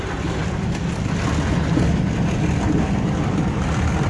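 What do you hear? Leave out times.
New York City Subway R142 train running along the track: a steady rumble of wheels and motors with rail clicks.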